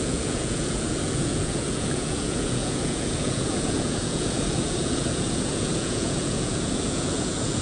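Shallow river running over rocks and riffles: a steady rushing of water.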